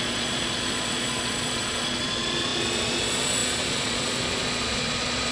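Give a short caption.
Model synchropter RC helicopter with intermeshing twin rotors running, its motor whining and rotors whirring.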